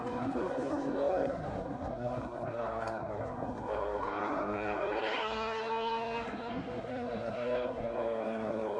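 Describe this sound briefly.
MotoCzysz C1 prototype racing motorcycle engine running hard on track. It holds a steady note.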